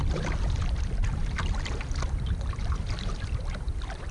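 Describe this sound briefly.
Canoe moving down a river.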